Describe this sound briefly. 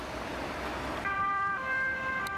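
Two-tone siren of a Dutch fire-service officer's van, switching back and forth between a high and a low pitch.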